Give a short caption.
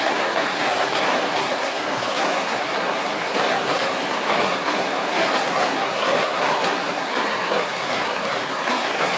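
Heavy rain falling in a dense, steady patter, sprinkled throughout with sharp ticks of drops striking close by.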